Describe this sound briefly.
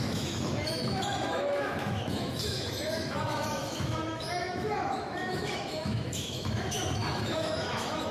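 Basketball game sounds in a gymnasium: a basketball bouncing on the hardwood floor amid indistinct shouting and chatter from players and spectators, echoing in the large hall.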